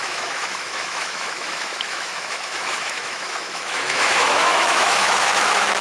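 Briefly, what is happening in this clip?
Water rushing and hissing in the jet wake behind a Sea-Doo GTX personal watercraft cruising at low speed.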